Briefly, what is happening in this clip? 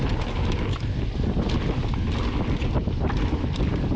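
Wind rushing over an action camera's microphone while a mountain bike rolls fast down a dirt and gravel trail. The tyres crunch on gravel and the bike rattles over bumps in frequent short clatters.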